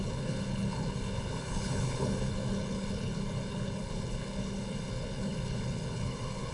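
A motor running steadily with a continuous drone.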